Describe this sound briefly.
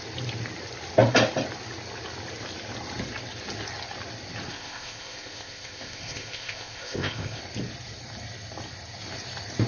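Beef and potato stew bubbling faintly in a nonstick pan while a silicone spatula stirs the chunks, with a few soft knocks and scrapes against the pan.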